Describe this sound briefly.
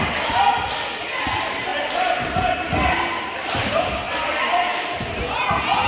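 Basketball being dribbled on a hardwood gym floor, its bounces echoing in a large hall, amid players' and spectators' voices calling out.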